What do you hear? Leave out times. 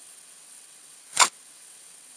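Computer mouse button clicks: about fourteen single sharp clicks at uneven intervals.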